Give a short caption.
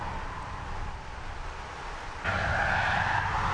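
Steady highway traffic noise, tyres hissing and engines rumbling as vehicles pass.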